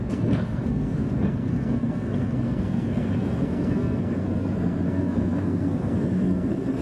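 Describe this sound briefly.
Diesel shunting locomotive engine running steadily as it moves slowly along the track.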